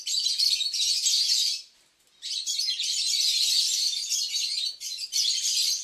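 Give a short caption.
A flock of African lovebirds calling loudly all at once in a dense, high-pitched chatter.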